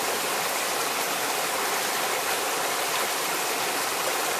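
A fast-moving mountain stream running over rocks and small cascades: a steady, even rush of water.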